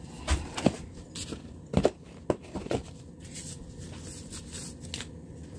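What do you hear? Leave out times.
Clear disposable plastic gloves being pulled on and handled close to the microphone.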